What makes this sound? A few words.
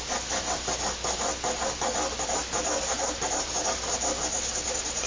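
pencil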